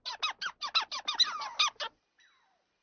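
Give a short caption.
Animal chirping calls: a trilled call.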